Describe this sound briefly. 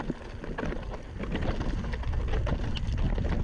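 Cross-country mountain bike riding fast down a rocky, gravelly downhill trail: steady wind rush on the microphone, with tyres crunching over stones and the bike rattling and clattering over the bumps.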